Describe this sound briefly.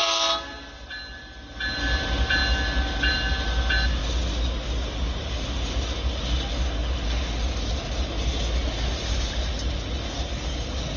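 Diesel freight locomotive's multi-tone air horn sounding.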